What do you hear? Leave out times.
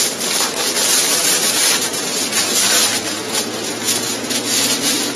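Shiny silver wrapping film crinkling and crackling as it is pulled off its roll and wrapped around wooden poles, a dense, uneven rustle of many small crackles.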